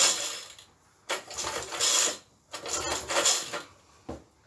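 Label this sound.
pull starter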